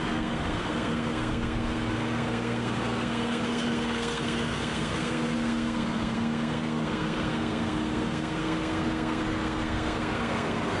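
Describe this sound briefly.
Claas Jaguar forage harvester chopping maize alongside a tractor pulling a silage trailer through deep mud. Their diesel engines run steadily under heavy load with a constant droning hum.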